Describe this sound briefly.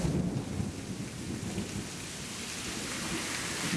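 Steady rain falling, with a long roll of thunder.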